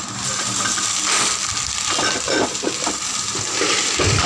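Chopped okra frying in hot oil with cashews and tempering spices in a metal pot, sizzling steadily while a steel spoon stirs and scrapes the pot, with a louder stretch of stirring near the end.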